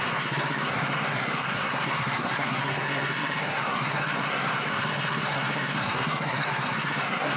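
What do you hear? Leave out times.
Air-cooled gas engine of a Woodland Mills portable band sawmill running steadily, with a few light ticks.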